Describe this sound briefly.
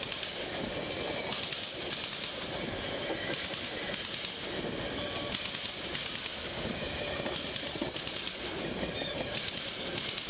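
Metra commuter train approaching and passing close by.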